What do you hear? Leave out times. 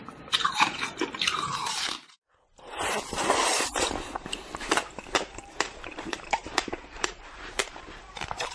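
Hard frozen ice, frozen in the shape of a water bottle, being bitten and chewed: a long run of irregular sharp crunches and cracks as chunks are bitten off and ground between the teeth.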